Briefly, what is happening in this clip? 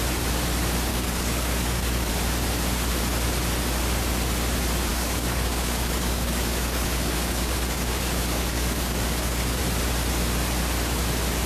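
Steady static hiss, even across all pitches and unchanging in level, with a faint low electrical hum beneath it. No sounds of the game come through.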